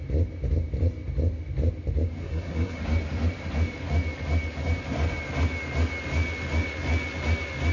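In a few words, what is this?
car engine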